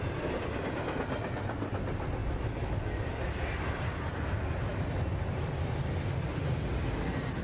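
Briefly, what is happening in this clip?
Double-stack intermodal container freight train rolling past, a steady rumble of its wheels on the rails.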